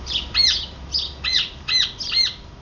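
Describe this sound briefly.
Epaulet oriole calling.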